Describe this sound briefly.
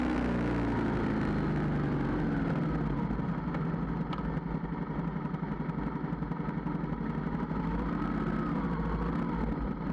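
Yamaha Tracer 700's 689 cc parallel-twin engine running as the bike is ridden.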